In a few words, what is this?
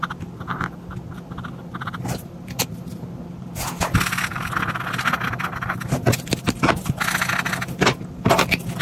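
marker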